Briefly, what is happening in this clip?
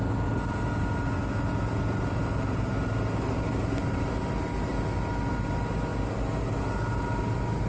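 Kubota M8560 tractor's diesel engine running steadily.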